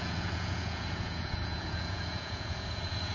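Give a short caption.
Engine of farm machinery running steadily in a rice field.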